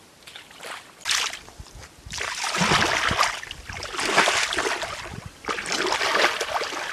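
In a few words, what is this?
water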